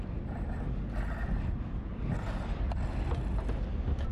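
Fishing reel drag giving line in several short bursts of buzzing as a hooked tuna runs, over a steady low rumble.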